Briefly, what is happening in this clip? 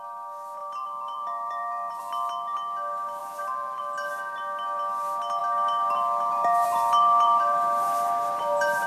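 Wind chimes ringing: many overlapping, long-sustaining tones struck at irregular moments, fading in from silence and growing gradually louder.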